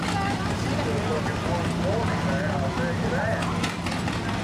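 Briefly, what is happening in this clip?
Antique farm tractors driving slowly past one after another, their engines running steadily at low speed, with a crowd talking in the background.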